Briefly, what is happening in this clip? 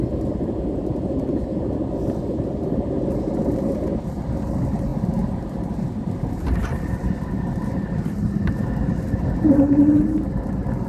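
Jet airliner cabin noise on landing.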